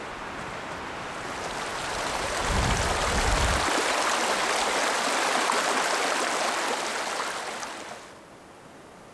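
Small mountain stream splashing and trickling over rock slabs and boulders. It swells in about one and a half seconds in and fades out about eight seconds in. A short low rumble of wind on the microphone comes around two and a half seconds in.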